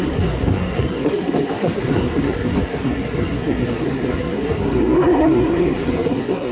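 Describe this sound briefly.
Former JR 205-series KRL electric train rolling past at close range, with steady wheel-on-rail rumble, rhythmic clickety-clack and a faint motor whine.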